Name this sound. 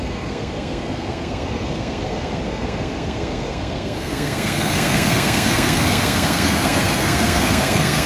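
stream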